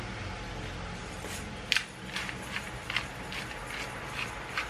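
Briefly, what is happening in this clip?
Black pepper being shaken from a small shaker over a pan of cream sauce.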